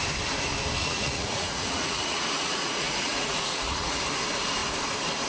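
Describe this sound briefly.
The twin General Electric F414 turbofans of an F/A-18 Super Hornet-family jet run as it taxis on a carrier flight deck.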